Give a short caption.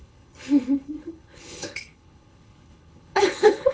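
A boy's wordless reactions to a spoonful of strong-tasting sauce.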